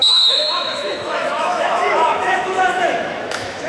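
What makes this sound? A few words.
whistle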